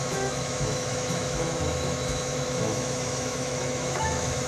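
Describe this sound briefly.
Fire engine's aerial ladder platform running: a steady mechanical hum and hiss with a constant whine, from the truck's engine driving the ladder's hydraulics.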